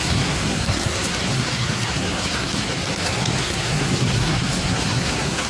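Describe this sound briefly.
Steady rain falling.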